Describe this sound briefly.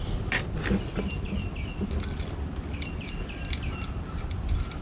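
Small birds chirping in quick series of short high notes, over a steady low background rumble, with scattered sharp clicks and taps.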